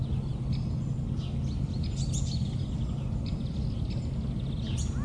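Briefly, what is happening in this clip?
Birds chirping and calling in many short, scattered notes over a steady low rumble.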